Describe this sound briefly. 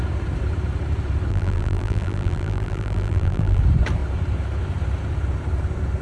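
Off-road vehicles on a dirt trail.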